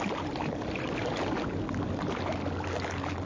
Lac de Rillé, Rillé, France - Water of the Lathan
Recorded on a Zoom H4n internal mics.
The wind was pushing the water onto the rocks at the side of the road, and also rustling the reeds nearby to the right.